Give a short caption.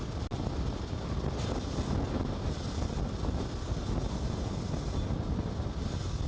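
Sawmill band saw running and ripping timber planks: a steady, loud machine drone with a higher hiss that comes and goes several times as the blade cuts.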